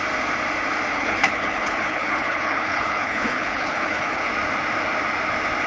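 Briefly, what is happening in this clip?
Timberjack harvester's diesel engine and hydraulics running steadily under load, with sharp cracks and snaps of wood as the harvester head grips and breaks stems: a couple of single cracks.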